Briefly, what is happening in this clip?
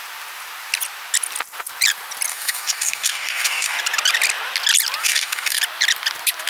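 Rustling and small crackling clicks from hands handling masking tape and a paper stencil on a car tyre.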